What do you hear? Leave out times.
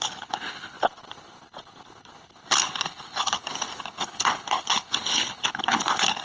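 Close handling noise of a plastic DVD case and the camera: a run of sharp clicks and knocks.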